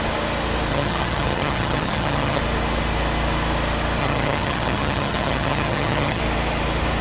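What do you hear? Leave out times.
Pressure washer's gas engine running steadily under load, with a steady hiss of water spraying from the wand.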